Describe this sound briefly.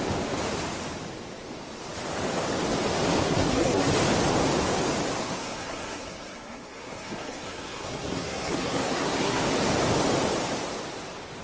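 Ocean surf.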